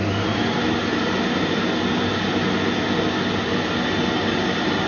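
1991 Electrolux Z1070 Turbo2 Super upright vacuum cleaner switched on and running. It starts abruptly, a whine climbs in pitch for a fraction of a second as the motor spins up, then it runs steadily with a hum and an airy rush. It is freshly fitted with a new dust bag and a new belt.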